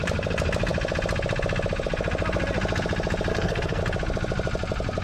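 Fishing boat's engine running steadily with a fast, even throb.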